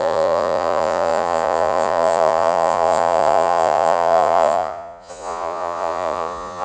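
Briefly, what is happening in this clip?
Timken-type oil wear-test machine running under load from a torque-wrench lever: a steady grinding whine of its motor and the loaded metal test parts rubbing in oil.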